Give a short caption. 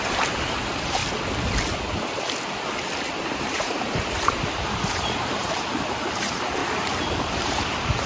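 Small surf washing over shallow water at the shoreline, with wind gusting on the microphone as an uneven low rumble.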